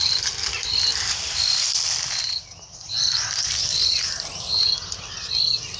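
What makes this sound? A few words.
cricket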